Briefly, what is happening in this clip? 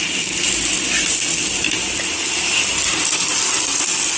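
Ragi roti sizzling as it cooks on a hot tawa, a steady crackling hiss.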